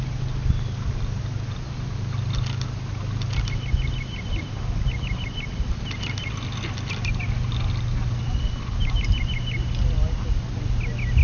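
Repeated short trills of quick high chirps from a small bird, several runs of five or six notes each. Underneath is a low steady hum with rumble, and the hum drops out for a few seconds about four seconds in.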